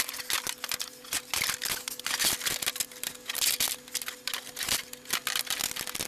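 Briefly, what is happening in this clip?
Steel stand parts of a bandsaw being handled and bolted together: a dense run of light metallic clicks, clanks and rattles as legs, braces, bolts and spanners are picked up and fitted, over a steady low hum.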